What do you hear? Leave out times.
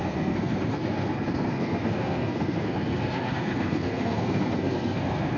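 Bangladesh Railway intercity express (Panchagarh Express) approaching and running through at speed without stopping.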